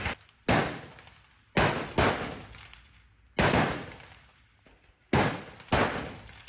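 Rifle shots on a firing range: about seven sharp reports at irregular intervals, each trailing off in echo.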